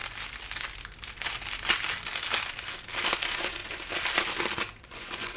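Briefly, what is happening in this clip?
Thin clear plastic wrapping crinkling and rustling as hands work a small packet of diamond-painting drills out of it.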